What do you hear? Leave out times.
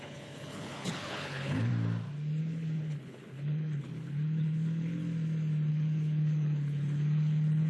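2017 Toyota Tacoma TRD Pro's 3.5-litre V6 engine as the truck drives over rough grass.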